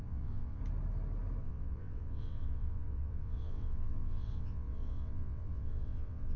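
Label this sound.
truck engine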